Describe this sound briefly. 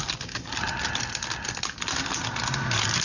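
A few light taps as a stack of trading cards is squared up.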